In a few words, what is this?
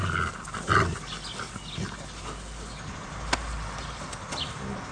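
dog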